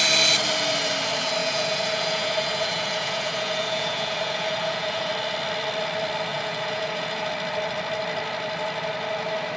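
Align T-Rex 600 radio-controlled helicopter sitting on the ground after landing: a high whine cuts out about half a second in and a falling tone shows the rotor winding down. After that a steady mechanical running sound with one steady tone goes on.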